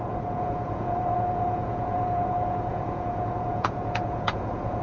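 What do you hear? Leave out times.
Steady road and engine noise inside a moving vehicle at highway speed.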